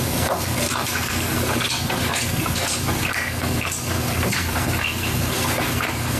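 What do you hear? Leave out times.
Close-miked chewing and wet mouth smacks of someone eating a piece of stewed meat by hand, in many short, irregular clicks over a low steady hum.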